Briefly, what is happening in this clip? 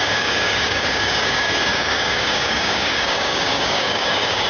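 Panasonic hair dryer running steadily close by: a constant rush of blown air with a faint motor whine.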